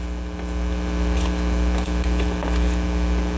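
Steady electrical mains hum, with a few faint clicks in the second half.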